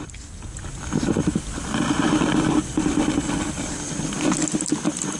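Baitcasting reel being cranked to bring in a frog lure: a low, rhythmic whirr in several short spells. The lure comes back fouled with long weeds.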